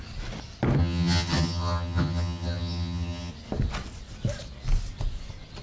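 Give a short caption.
Knocks and dull thuds of a bamboo bowl and a metal bench scraper on a tabletop as bread dough is turned out and cut into pieces.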